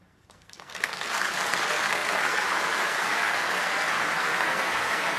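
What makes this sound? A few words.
audience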